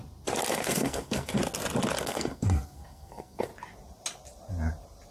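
Crinkling and rustling of plastic packaging for about two seconds, followed by a few light clicks and a soft knock, as the shrimp-paste container is opened and handled off-camera.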